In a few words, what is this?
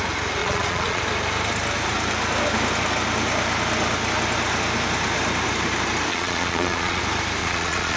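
tractor engine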